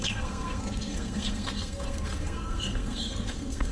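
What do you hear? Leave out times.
Birds chirping in quick runs of short high notes.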